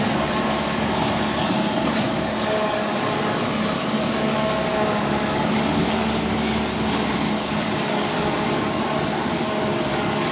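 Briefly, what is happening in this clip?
Deutz-Fahr tractor running under load while driving a mounted forage harvester that cuts and chops Napier grass and blows it up the spout into the hopper. It makes a loud, steady machine drone with a constant hum.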